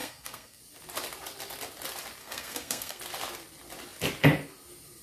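Handling noise as solder wire is got ready: light crinkling and small clicks, with a louder knock about four seconds in.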